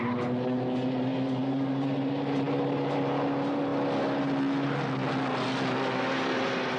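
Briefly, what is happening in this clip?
Car-chase soundtrack: engines revving up and down in pitch, with tyres squealing a few times.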